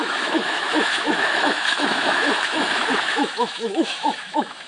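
A chorus of many animal calls: short, falling notes overlapping several times a second, over a steady rush of water.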